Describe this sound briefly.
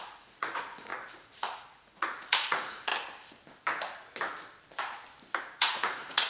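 Table tennis rally.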